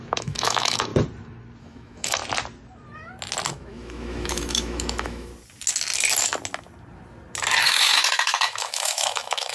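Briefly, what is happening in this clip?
Dominoes toppling in a series of separate short runs, each a quick clatter of clicks as the tiles knock into one another and land on the floor.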